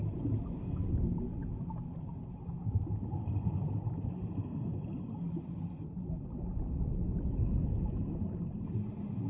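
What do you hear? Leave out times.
Underwater sound of scuba divers breathing through their regulators. A steady low rumble and gurgle of bubbles.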